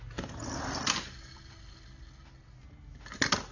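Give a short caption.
Die-cast toy cars clattering against one another.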